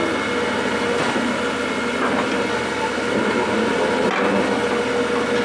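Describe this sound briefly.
Excavator-mounted Urus III cable yarder running steadily with a held whine while it hauls logs up the slope.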